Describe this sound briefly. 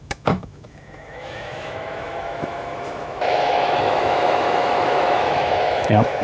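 Plastic clicks and knocks as an 80V Greenworks battery is seated on its charger.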